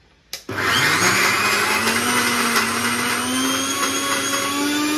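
Electric mixer grinder with a stainless steel jar switched on with a click about half a second in, then running loudly and steadily as it grinds red chutney with a little water for the final grind into a paste. Its motor hum climbs slowly in pitch as it runs.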